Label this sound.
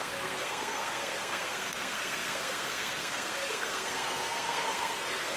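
background noise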